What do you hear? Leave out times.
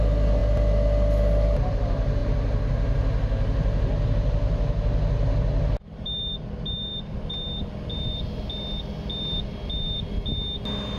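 Fire engines running with a loud steady drone.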